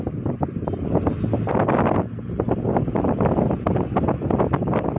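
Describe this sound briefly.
Road noise and wind buffeting the microphone of a moving vehicle on a highway, fluttering unevenly throughout.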